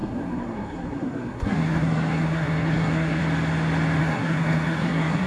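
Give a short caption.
Steady mechanical drone of machinery running on a jet flight line.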